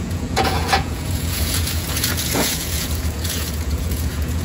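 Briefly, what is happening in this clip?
Dry leaf tinder bundle crinkling and crackling as it is crumpled and shaped in the hands, with many small irregular clicks. A steady low hum runs underneath.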